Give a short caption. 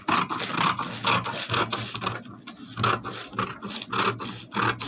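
Scissors cutting through paper pattern pieces laid on folded brown paper: a run of short snips with the paper rustling.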